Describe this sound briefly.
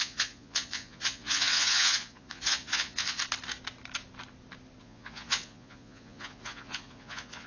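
Plastic discs of a Brainwright TwinSpin rotating-disc puzzle being twisted by hand: runs of quick clicking, some of them dense, broken by pauses with a few single clicks.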